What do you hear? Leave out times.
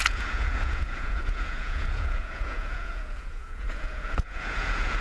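Wind buffeting a head-mounted GoPro's microphone while snowboarding downhill, with the board scraping over the snow.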